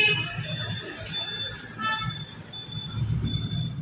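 A short horn-like toot, loudest right at the start and fading within about half a second, then a second, shorter toot about two seconds in, over a low steady hum.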